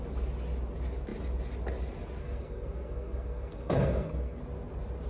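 A plastic mixing bowl and spatula knocking lightly against the cake tin while the last batter is scraped out, then one sharp, louder knock with a short ring about three and a half seconds in as the bowl is set down on the stainless steel counter. A steady low hum runs underneath.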